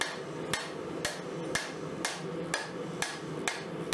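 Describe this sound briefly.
Hand hammer striking a red-hot pattern-welded steel knife blank on an anvil.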